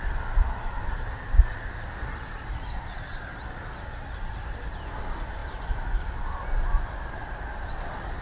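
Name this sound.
bird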